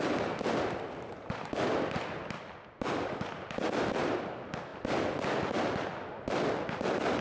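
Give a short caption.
Aerial fireworks going off in a rapid barrage.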